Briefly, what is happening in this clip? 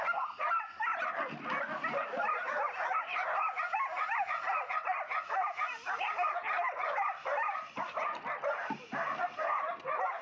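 Leashed dogs barking and yipping almost without pause while being worked on a bite sleeve in protection training.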